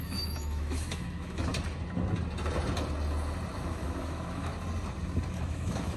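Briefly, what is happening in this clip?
Natural-gas automated side-loader garbage truck running as it works along the curb.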